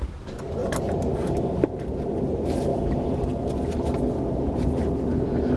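A steady motor rumble comes up about half a second in and holds, with a few sharp clicks and taps from hand work on the engine's hoses and fittings.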